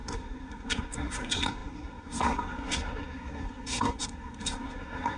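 Tennis balls being hit and bouncing on a hard court: several sharp pops a second or so apart, the loudest about halfway through.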